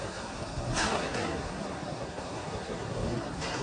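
Steady machinery din of a car assembly plant floor, with two short bursts of hiss, one about a second in and one near the end, before the sound cuts off.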